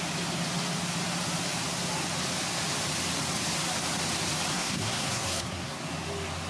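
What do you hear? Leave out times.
Outdoor ambience: a steady low hum under a hiss of background noise, with faint voices.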